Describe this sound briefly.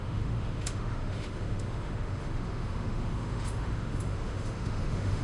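A steady low machine hum, with a few faint light clicks and taps.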